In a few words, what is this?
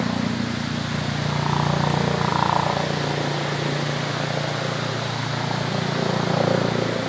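engine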